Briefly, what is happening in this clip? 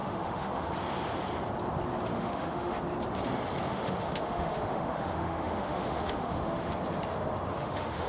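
Steady outdoor background noise with faint, irregular footsteps on pavement.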